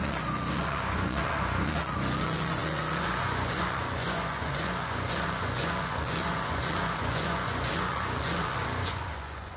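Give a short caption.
AGROTK QH12R mini excavator's small engine running under load as the machine is tracked and its hydraulic boom, arm and bucket are worked, the engine note wavering as the load changes.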